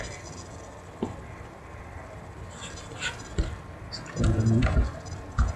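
A few soft computer-mouse clicks and scroll-wheel ticks in a quiet room, with a short, low voiced hum about four seconds in.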